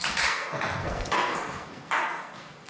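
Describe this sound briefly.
Footsteps scuffing and crunching over a debris-strewn floor.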